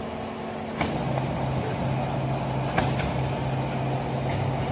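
Hydraulic baling press and its strapping machine running with a steady machine hum. About a second in, a sharp click comes as the hum drops to a lower, stronger tone, and there is another sharp click about three seconds in.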